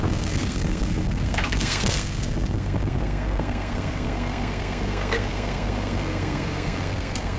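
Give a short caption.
Hitachi 30Z mini excavator's diesel engine running steadily while the machine works its hydraulic arm and bucket.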